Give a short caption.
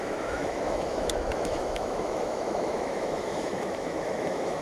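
River current rushing steadily over a shallow, rocky riffle.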